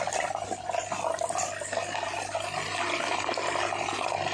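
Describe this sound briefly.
Close-up eating sounds: wet chewing and smacking while eating fried chicken and rice, with the paper wrapper rustling, over a steady low hum.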